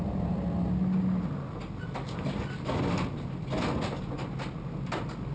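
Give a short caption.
A truck engine running low and steady.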